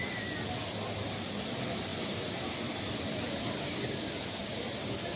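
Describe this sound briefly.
Steady, even din of a bumper-car rink in use: the electric cars running around the floor, with a babble of voices mixed in.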